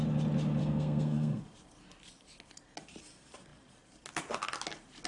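Steady mechanical drone of construction work next door, a motorised tool running with a low hum, cutting off suddenly about a second in. After that it is much quieter, with a few light clicks and taps near the end.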